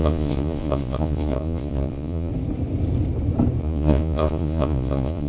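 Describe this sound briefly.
A vehicle engine running steadily while it drives over a rough, washed-out dirt trail, with frequent knocks and rattles from the bumps.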